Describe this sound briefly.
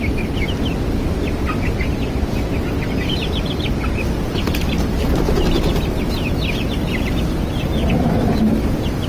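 Young Aseel chicks peeping, many short high cheeps one after another, over a steady low background noise.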